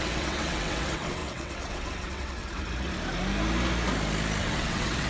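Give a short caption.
John Deere 5310's three-cylinder diesel engine running steadily, heard up close.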